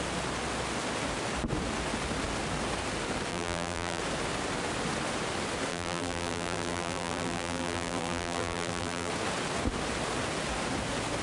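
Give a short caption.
Distant fireworks display heard from far off: a steady, even rushing noise, with five short sharp cracks spread through it as shells burst, and faint wavering tones underneath.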